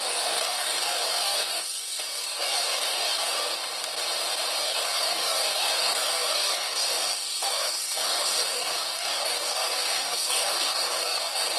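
GhostStop S-Box ghost box scanner sweeping through radio stations, giving a steady hiss of static. It breaks off briefly about one and a half seconds in and twice in quick succession around the middle.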